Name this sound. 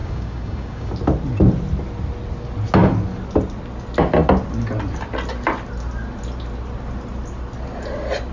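kitchen utensils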